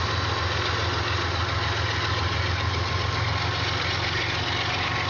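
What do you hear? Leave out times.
Manifest freight train running past: a steady rumble from the diesel locomotives and rolling cars.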